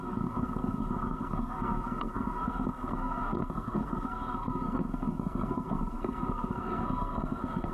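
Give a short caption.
Steady running noise of a vehicle descending a rough gravel track, with a constant hum and frequent small knocks and rattles from the bumpy surface.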